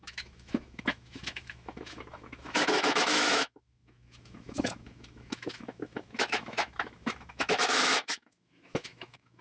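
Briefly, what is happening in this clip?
A hand screwdriver scrapes and clicks many times against old painted-over screws in the box's metal hardware. Four short bursts follow from a Hercules cordless impact driver backing the screws out.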